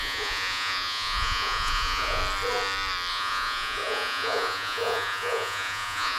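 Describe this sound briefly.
Electric hair clippers buzzing steadily as they cut short hair, the pitch wavering a little as the blades take the hair.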